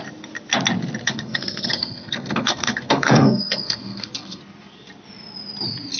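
A string of sharp clicks and knocks from objects being handled, the loudest about a second in and about three seconds in, dying down in the second half. A thin, high falling whistle, most likely a bird outside, repeats every couple of seconds.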